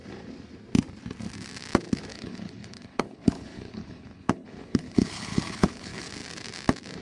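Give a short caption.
A 28-shot display Roman candle battery (Big N Bold) firing its tubes one after another.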